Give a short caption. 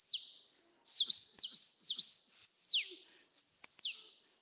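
A man imitating a bird by whistling into a microphone.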